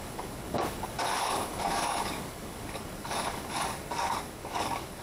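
Small hardware being worked by hand: a sharp click about half a second in, then a run of short scraping, ratchet-like bursts.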